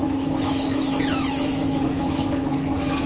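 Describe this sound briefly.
Thick curry gravy simmering and bubbling in a steel kadai on a gas burner, over a steady low hum.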